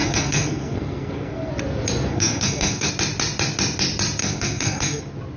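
Quick, light metallic tapping of a small steel tool on a motorcycle piston at its wrist pin: a short run of taps, then after a pause of about a second and a half a longer, even run of about six taps a second that stops just after four and a half seconds in.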